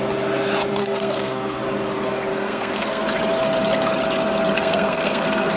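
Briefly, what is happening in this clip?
Water running steadily through a small Dream Mat mini-cell reduction sluice, with a steady hum under the flow.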